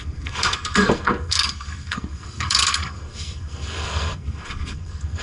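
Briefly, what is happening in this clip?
Metal hand tools clinking and scraping against the car's underside during an oil change, as a ratchet wrench is fitted to the oil drain plug.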